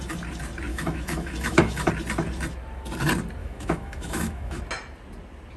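Wooden spoon scraping and pressing a thick purple sweet potato and oat purée through a fine wire-mesh strainer over a stainless steel pot, in uneven strokes. A few sharper knocks of the spoon against the strainer come between about one and a half and four and a half seconds in, and it goes quieter near the end.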